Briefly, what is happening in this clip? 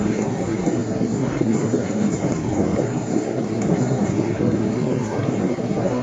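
Steady drone of a small aircraft's engine and rushing air, heard from inside the cabin.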